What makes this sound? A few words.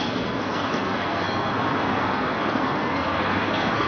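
construction machinery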